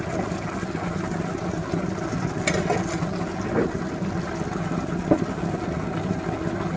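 Steady low hum of the stove flame under a pan of simmering water and boiled vermicelli, with a few faint taps of a steel spoon against the pan.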